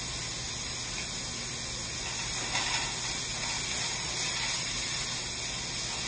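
Chopped carrots, leeks, celery and garlic sizzling steadily in oil in a stainless steel sauté pan.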